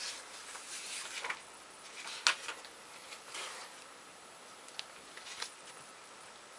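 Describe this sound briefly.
Plastic bag and paper packaging being handled, crinkling and rustling in scattered short bursts, with quiet gaps between them.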